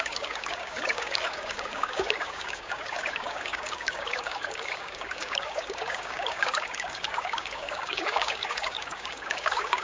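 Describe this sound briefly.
Small stream of water pouring from a spout into a koi pond, splashing onto the surface in a steady trickle. It is a bright, continuous patter of many small splashes with little low rumble.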